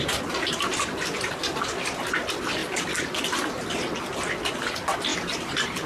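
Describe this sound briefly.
Wet squelching and squishing of raw pork intestine being kneaded and rubbed by hand in a steel bowl while it is cleaned with yellow powder: a fast, irregular run of small splats and smacks.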